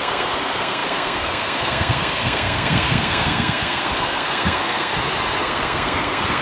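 Steady rushing of the Pozo de los Humos waterfall, with wind buffeting the microphone now and then.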